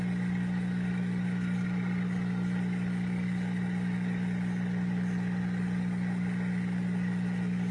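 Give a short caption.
Steady low electric hum of the fish tank's pump, unchanging throughout.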